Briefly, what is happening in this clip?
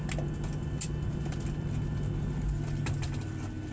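Steady hum inside the cabin of a parked Boeing 737-800, with scattered clicks and knocks.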